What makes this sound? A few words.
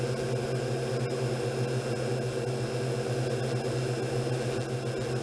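drone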